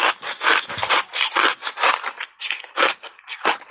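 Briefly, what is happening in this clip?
Close-up chewing of crunchy frozen block ice.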